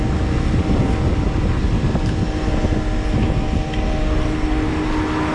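Wind buffeting the microphone in a low rumble, over a steady droning hum like a running engine.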